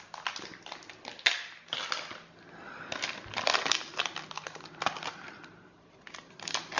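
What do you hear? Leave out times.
Foil wrapper of a Panini Prizm basketball card pack crinkling as it is torn and pulled open by hand, in a string of irregular sharp crackles.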